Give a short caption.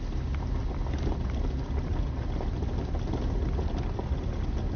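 Steady low rumble of a 4x4 driving slowly over a gravel trail, heard inside the cabin, with scattered small clicks from the stones and the body.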